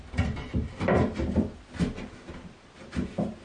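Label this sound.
wood sanding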